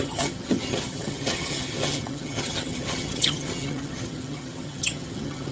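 Close-miked eating sounds of a person chewing soft food, with several sharp, wet mouth clicks and smacks scattered through it, the loudest about a third of half a second in.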